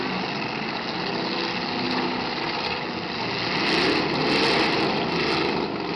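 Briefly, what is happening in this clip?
Many demolition derby cars' engines running and revving at once, their pitches rising and falling over one another as the cars push and ram in the dirt.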